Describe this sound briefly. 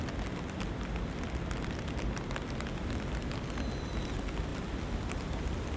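Steady rain with a scatter of sharp raindrop ticks over a constant low rush.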